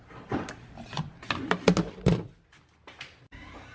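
Hard plastic clicking and knocking as a plastic filter wrench is worked against a plastic whole-house filter housing: a dozen or so short sharp clicks, ending in a heavier thump about two seconds in. Near the end a faint steady hiss starts abruptly.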